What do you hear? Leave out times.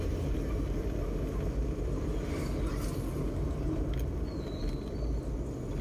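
Engine and road rumble of a moving van heard from inside the cabin, a steady low drone.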